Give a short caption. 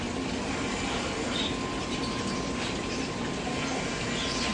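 Steady bubbling of an aquarium's air-driven sponge filter, an even watery hiss with no breaks.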